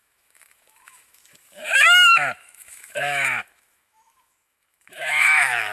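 A Timor deer doe calling out in distress three times, loud drawn-out bleats that fall in pitch, the last the longest and deepest, as it is eaten alive by a Komodo dragon.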